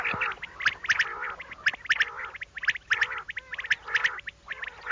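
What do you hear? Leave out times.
Common quail calling: a dense, continuous chatter of rapid short calls, many overlapping, as in a quail-call recording played to lure quail for hunting.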